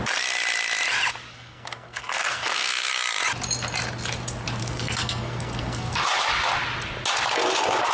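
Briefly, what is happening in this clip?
Cordless power tool spinning bolts out of the timing-chain end of a BMW engine being torn down, with metal parts clinking and knocking. The sound comes in several short stretches cut one after another.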